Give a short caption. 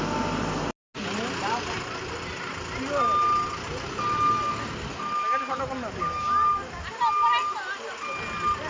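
Mahindra EarthMaster backhoe loader's diesel engine running under working load, with crowd voices.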